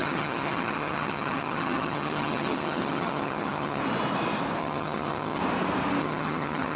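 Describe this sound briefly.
Steady traffic noise from a slow, congested queue of trucks and cars on a highway: engines running and tyres on the road.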